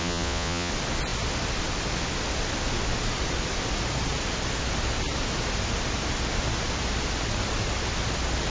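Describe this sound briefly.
Steady hiss of static, even from low to high, with no voice to be heard.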